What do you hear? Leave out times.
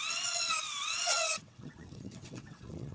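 Handheld electric planer whining at a high pitch as it is pushed across a wooden tabletop. The pitch dips under load and recovers again and again with each pass.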